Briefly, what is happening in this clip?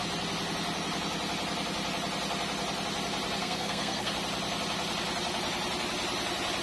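Band sawmill running steadily, a constant machine hum with a low drone.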